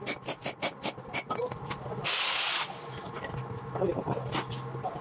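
A steel hand hammer striking a cylinder head in a quick run of blows, about four a second, during valve seat removal; the blows stop after about a second and a half. About two seconds in comes a short, loud hiss lasting half a second, and near four seconds a few light metal clinks.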